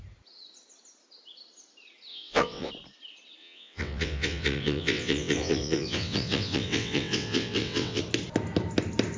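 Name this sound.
hammer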